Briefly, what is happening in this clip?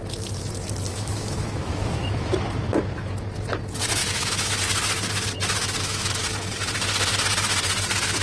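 Stiff brushes scrubbing a wet, soapy rug on a tile floor.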